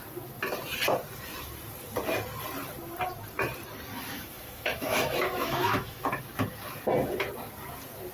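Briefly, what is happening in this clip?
Spatula stirring a thick curry in an aluminium pot: scattered knocks and scrapes against the pot's side.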